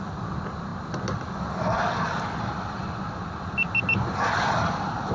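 Windshield wipers swishing across a rain-wet windshield about every two and a half seconds, heard inside a car idling with a low engine hum. A sharp click comes about a second in, and three quick high beeps about four seconds in.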